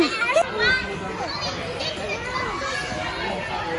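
Children playing: high-pitched squeals and shouts in the first second, then an overlapping hubbub of children's voices.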